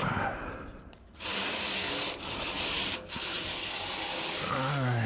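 Chimney sweep's brush on rods scraping up and down inside a metal chimney flue, three long rasping strokes, scouring off built-up soot.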